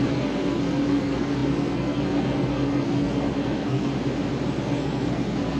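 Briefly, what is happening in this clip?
Steady mechanical hum with a few low held tones, unchanging throughout.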